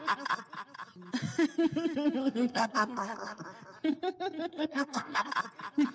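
A woman's high-pitched cackling laugh in the style of a kuntilanak ghost: fast runs of short 'hihihi' pulses that rise and fall in pitch, repeating in several long bursts with brief breaks.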